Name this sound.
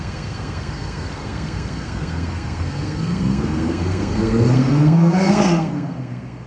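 sports car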